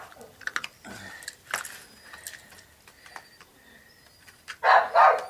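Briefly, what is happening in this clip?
A puppy barking in short yaps.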